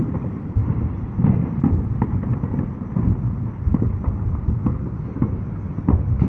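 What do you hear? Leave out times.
Many fireworks going off without a break: a dense run of overlapping booms and sharp pops, one on top of another.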